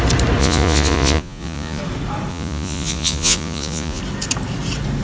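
A low outdoor background hum that drops away suddenly about one and a half seconds in, followed by a few light clicks and taps from fingers handling the sealed plastic lid of a milk tea cup. The sharpest click comes a little past halfway.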